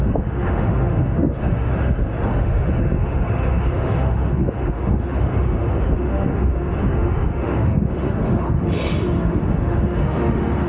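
Midtown street traffic heard from a camera on a car's roof while driving: a steady rumble of road and traffic noise, with a faint steady hum coming in about halfway through and a brief high squeal a little after that.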